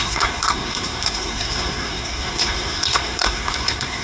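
A utensil clicking and scraping against a mayonnaise jar as the mayonnaise is scooped out into a bowl: about a dozen sharp, irregular clicks.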